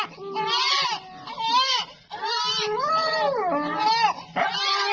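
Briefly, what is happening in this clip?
Newborn baby crying.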